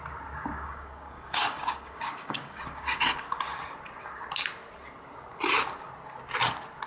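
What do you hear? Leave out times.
A knife blade cutting and scraping through clear packing tape on a cardboard box: scattered sharp clicks and short rasps.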